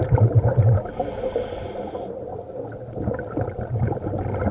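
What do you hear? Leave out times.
Scuba breathing heard underwater.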